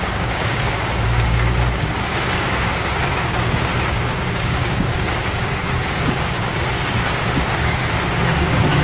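Heavy rain falling on a car's roof and windscreen, heard from inside the cabin, over the steady low rumble of the car on a wet road.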